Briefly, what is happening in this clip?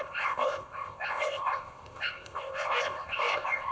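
A pack of beagles baying while running a swamp rabbit's trail: quick, overlapping yelping calls from several hounds.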